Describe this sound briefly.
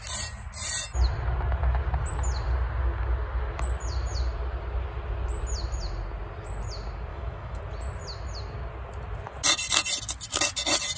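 Chef's knife scraping the scales off a whole stone bass on a wooden cutting board.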